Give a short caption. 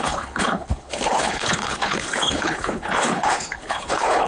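Police dog barking over and over in short, uneven bursts.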